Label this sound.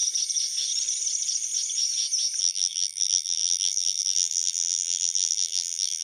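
bird call recording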